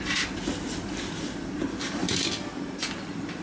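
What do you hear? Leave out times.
Rotary cutter slicing through layered fabric around a card template on a cutting mat, in a few short scratchy strokes, among the rustle of fabric and the template being handled and slid about.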